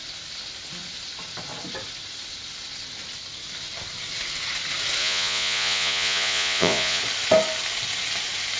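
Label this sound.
frying pan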